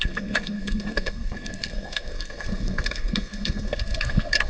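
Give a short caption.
Underwater sound from a camera held below the surface: a muffled, rumbling wash of seawater with many sharp crackling clicks throughout.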